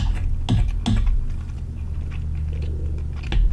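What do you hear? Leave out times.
Close-miked chewing of soft tofu and rice, with small wet mouth clicks throughout.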